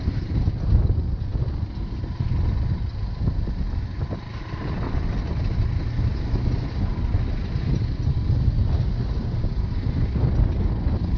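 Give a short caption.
Single-cylinder 250cc trail motorcycle engine running at a steady cruise on a gravel road, with wind buffeting the microphone.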